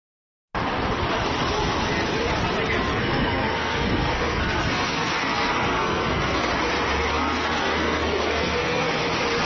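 Busy city street ambience: cars passing close by over a steady wash of crowd voices, starting after about a second of silence.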